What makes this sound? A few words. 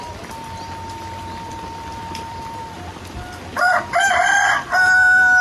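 rooster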